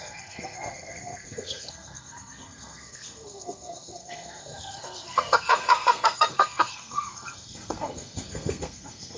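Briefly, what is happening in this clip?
A white rooster, a cross of jungle fowl with kate–serama bantam, gives a few short clucks.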